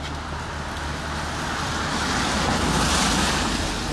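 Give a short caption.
A car passing on a rain-soaked street.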